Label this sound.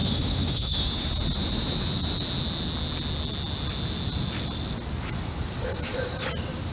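insects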